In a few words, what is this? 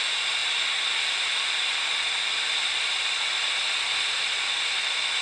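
soldering iron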